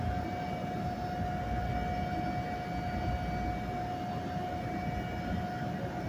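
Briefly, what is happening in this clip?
Steady electrical whine with a low rumble from a New Jersey Transit Arrow III electric multiple-unit train at the platform, one even held tone that does not change.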